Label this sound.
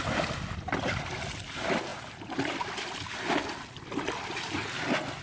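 water splash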